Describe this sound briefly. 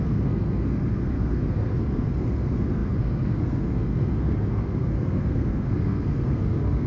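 Airbus A220-300 cabin noise in flight: a steady low rumble of its Pratt & Whitney PW1500G geared turbofans and the airflow past the fuselage, heard inside the cabin.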